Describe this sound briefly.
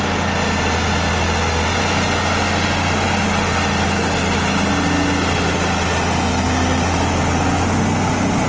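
Diesel engine of a Hyundai Robex 290LC-3 crawler excavator running steadily while it digs and loads soil into a dump truck. Its pitch rises briefly a few times as the hydraulics take load.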